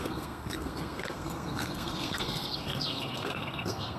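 Footsteps crunching on a loose gravel path at a walking pace, stopping near the end. From about two seconds in, a small songbird sings a fast high trill.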